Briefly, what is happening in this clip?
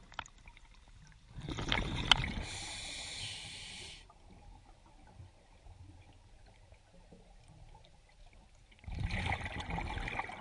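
Scuba diver breathing through a regulator underwater: a hiss on each inhalation and a gurgle of bubbles on each exhalation.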